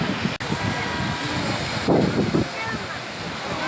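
People's voices chatting over a steady hiss of surf and wind on the microphone, with one louder burst of voice about two seconds in.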